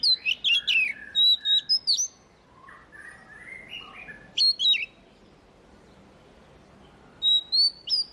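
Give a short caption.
Oriental magpie-robin singing.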